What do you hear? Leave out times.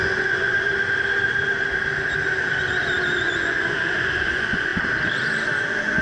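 Electric go-kart's motor whining, its pitch rising and falling smoothly as the kart speeds up down the straights and slows for the corners. Short tyre squeals on the concrete come through now and then in the turns.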